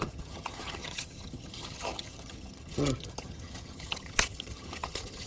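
Yellow padded mailer envelope being torn open and crumpled by hand: irregular crinkling and tearing, with one sharp crack near the end.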